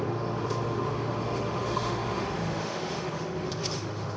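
An engine running steadily at idle, a low even hum, with a few faint clicks about four seconds in.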